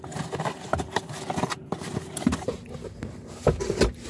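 Cardboard box being handled and opened by hand: irregular taps, scrapes and knocks of cardboard, with a few louder thumps near the end.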